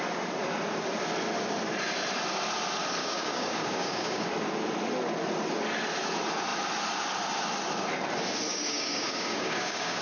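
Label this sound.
steam engine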